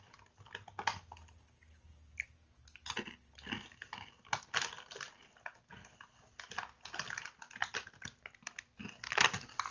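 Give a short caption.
Crunchy Cheetos being chewed close to the microphone, with the snack bag crinkling as it is handled, in irregular bursts separated by short pauses.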